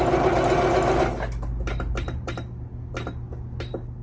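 Singer Fashion Mate 7256 computerized sewing machine running a test stitch for about a second, then stopping. After it stop, about seven sharp clicks come in quick succession as the stitch-selection buttons on its panel are pressed to step to another stitch pattern.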